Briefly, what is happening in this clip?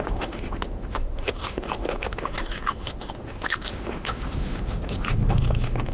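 Close-miked eating: biting and chewing cheesy pepperoni pizza and chicken wings, with many sharp wet mouth clicks and soft chewing swells.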